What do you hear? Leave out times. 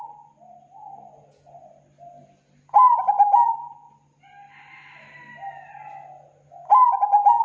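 A zebra dove (perkutut) singing.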